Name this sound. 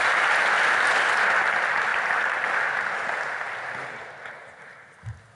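audience applause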